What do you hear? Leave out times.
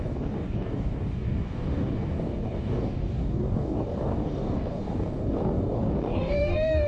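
Steady, loud wind rush buffeting the camera's microphone during a tandem paraglider flight.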